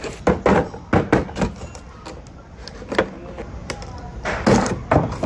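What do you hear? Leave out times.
Hard plastic toy parts clicking, tapping and knocking as they are handled, with irregular handling noise.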